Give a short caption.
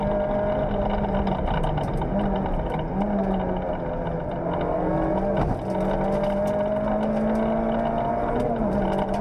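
Peugeot 106 S16 rally car's 1.6-litre 16-valve four-cylinder engine heard from inside the cabin, driven hard, its pitch climbing again and again and dropping back as it is worked through the gears.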